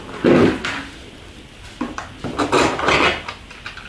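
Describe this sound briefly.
Irregular clacks, taps and short rattles of board game pieces being handled and set down: cardboard tiles and 3D-printed plastic trays placed on a wooden table, with small pieces rattling in the trays.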